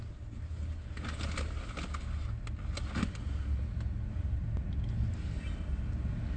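Low, steady rumble of an approaching diesel freight train, slowly growing louder, with a few sharp clicks about one to three seconds in.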